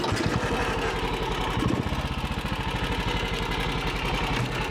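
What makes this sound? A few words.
motorcycle engine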